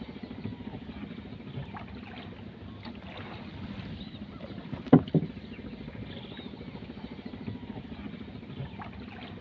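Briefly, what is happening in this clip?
Small boat moving through shallow water.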